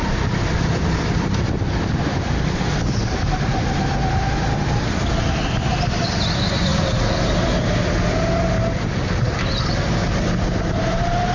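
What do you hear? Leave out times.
Indoor racing go-kart's engine running hard at speed, heard from on board the kart.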